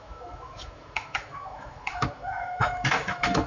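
Scattered clicks and light taps from handling small parts and tools on a workbench. Behind them, a faint drawn-out call starts about halfway through and falls slightly in pitch until near the end.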